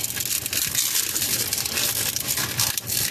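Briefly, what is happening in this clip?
Tightly inflated latex modelling balloon being twisted and wrapped by hand, giving a steady crackling, rubbing noise of latex on latex and skin. The balloon is stretched very tight, close to popping.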